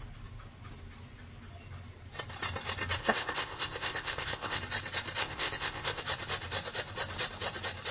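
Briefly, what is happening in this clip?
A block of paneer grated on a stainless steel grater over a steel plate.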